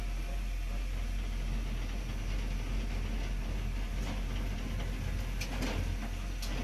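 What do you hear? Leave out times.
Andrew Barclay 0-6-0 saddle tank steam locomotive on the move, heard from its cab: a heavy low rumble with a few sharp clicks from the rail joints.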